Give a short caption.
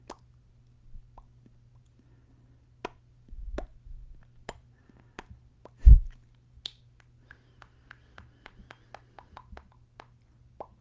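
Close-miked ASMR mouth sounds.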